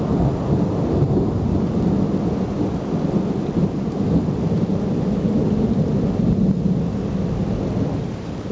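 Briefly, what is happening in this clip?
Thunder rumbling long and low, rolling on continuously and swelling and easing several times.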